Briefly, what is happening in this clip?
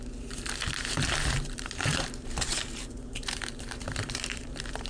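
A dry, chalky, crumbly block broken apart by hand and its pieces crushed between the fingers: irregular crunching and crumbling, in uneven clusters.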